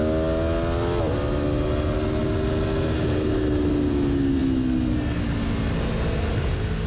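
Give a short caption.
Aprilia Tuono's V4 engine at full-throttle track riding. Its pitch climbs under acceleration and drops off under braking several times over.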